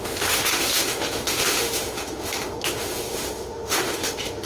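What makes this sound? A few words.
packaging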